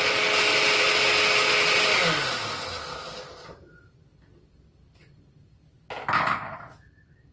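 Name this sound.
blender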